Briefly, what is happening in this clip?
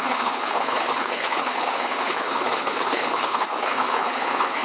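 Boatyard travel lift's engine running steadily as it carries a sailboat.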